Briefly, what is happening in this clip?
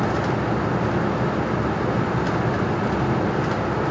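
Steady engine and road noise inside the cabin of a moving bus, an even rumble with a constant low hum and no changes in speed.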